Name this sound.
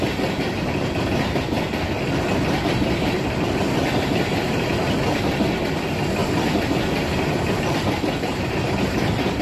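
freight train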